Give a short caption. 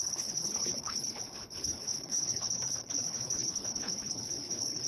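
Crickets chirping in a steady high-pitched trill over a faint low hiss.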